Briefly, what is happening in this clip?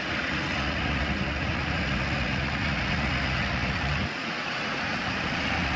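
Diesel engines of vintage tractors, a John Deere and a line of red Volvo BM tractors, running as they drive past one after another. The engine note changes several times as each tractor comes by.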